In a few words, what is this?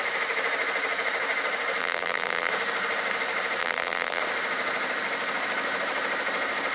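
drill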